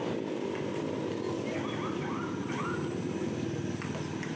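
A small engine running steadily nearby, briefly revving up near the start.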